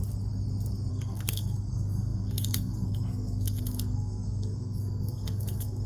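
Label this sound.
monkey chewing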